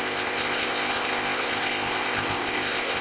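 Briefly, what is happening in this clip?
Metal lathe running steadily, its spinning chuck and gearing humming under the steady noise of a cutting tool turning down a metal blank between chuck and live centre, bringing it to the major diameter for a 5/8-18 thread.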